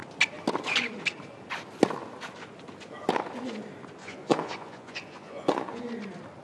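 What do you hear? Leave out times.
Tennis ball struck back and forth in a long baseline rally on a clay court.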